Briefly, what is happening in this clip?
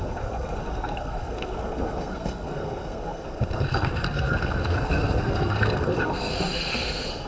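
Underwater bubbling and gurgling of divers' breathing gas, heard through an underwater camera.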